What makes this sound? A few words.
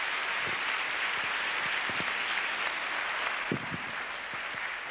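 applause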